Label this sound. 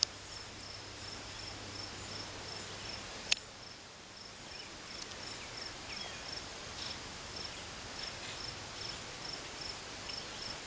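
insect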